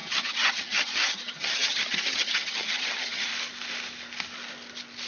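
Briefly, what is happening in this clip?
Paper towel rubbing and wiping a brass combination-lock wheel clean, a continuous scratchy rustle made of many short irregular strokes.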